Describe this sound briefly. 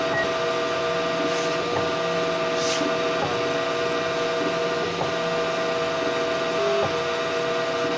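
Homemade 3D printer running as it prints slowly in PLA: a steady hum of several held tones, with small ticks here and there as the head moves.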